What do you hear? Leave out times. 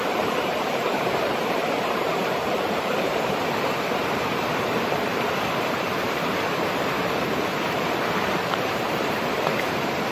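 Fast river running over rapids: a steady, even rush of white water.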